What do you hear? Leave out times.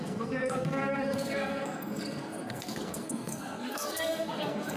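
Basketball game in an echoing sports hall: a ball bouncing on the wooden court, with players' scattered shouted calls between the bounces.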